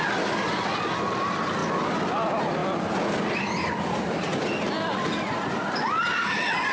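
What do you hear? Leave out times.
Big Thunder Mountain Railroad mine-train roller coaster running along its track with a loud, steady rumble, heard from a seat on board. Riders' voices carry over it.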